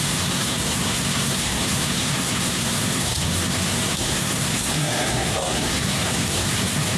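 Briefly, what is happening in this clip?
Steady rain falling on a paved road and wet tiles: a constant hiss with many small, sharp drop ticks.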